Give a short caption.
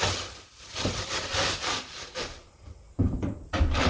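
Rustling and rubbing of packaging being handled, in irregular bursts.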